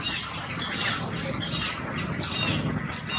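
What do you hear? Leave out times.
Rapid, high-pitched chirping calls, many short squeaks repeating through the whole stretch over a low rustling background.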